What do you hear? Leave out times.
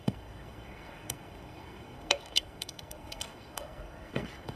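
Glass jars and a spoon clinking as thick, wet red pulp is spooned into a glass jar, with soft squishing between scattered sharp clinks.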